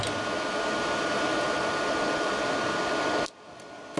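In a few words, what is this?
CNC machine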